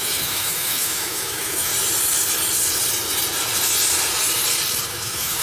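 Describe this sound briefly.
Oxy-fuel cutting torch hissing steadily as it burns through a rusted, seized lug stud on a steel wheel.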